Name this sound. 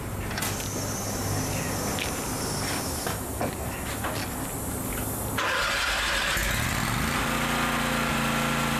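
lawn mower engine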